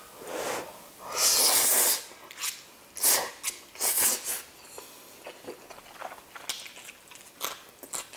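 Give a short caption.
A man loudly slurps up a mouthful of Chapagetti black-bean instant noodles.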